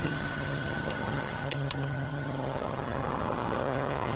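Steady low mechanical hum with a thin high whine above it and a few light clicks.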